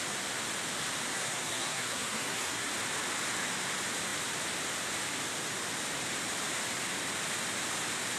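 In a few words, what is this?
waterfall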